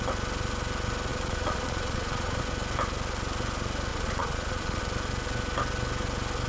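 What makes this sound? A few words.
clicks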